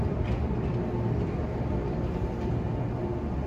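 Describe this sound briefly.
JR Kyushu 415 series steel-bodied AC/DC electric multiple unit running, a steady low rumble with a faint on-and-off hum and a few light clicks.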